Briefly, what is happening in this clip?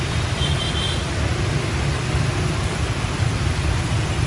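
Steady low outdoor rumble that goes on throughout.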